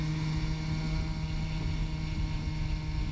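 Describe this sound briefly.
Racing go-kart engine heard from on board at speed over rushing noise.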